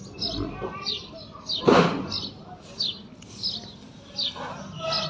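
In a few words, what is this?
bird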